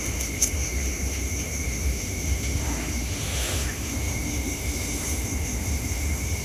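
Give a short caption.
Crickets and other insects trilling steadily in a night chorus, one pulsing in a fast even rhythm.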